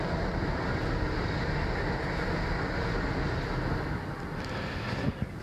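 A loud, steady rushing noise with no clear pitch, building up just before and easing off about four and a half seconds in.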